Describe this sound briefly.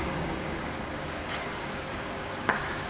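Chalk writing on a blackboard.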